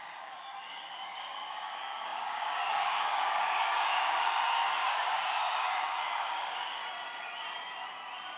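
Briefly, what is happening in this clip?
A large arena crowd cheering, screaming and whooping in many voices at once.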